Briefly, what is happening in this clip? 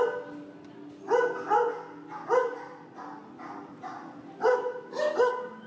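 Shelter dogs barking in their kennels.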